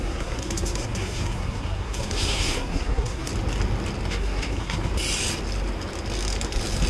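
Silicone spatula stirring and scraping a thick, simmering milk and cornflour mixture in a nonstick pan, with soft rubbing strokes, small clicks, and two brief louder scrapes about two and a half and five seconds in. A low thump comes at the very end.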